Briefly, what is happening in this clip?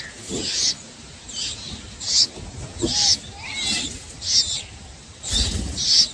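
Bulbul nestlings begging in the nest.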